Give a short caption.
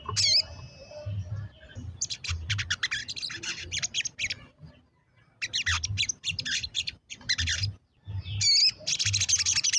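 Olive-backed sunbird (sogon) singing.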